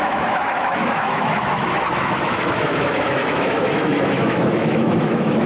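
Military jet aircraft's engines running at display power as it flies past, a loud, steady rushing noise that sinks in pitch as it goes by.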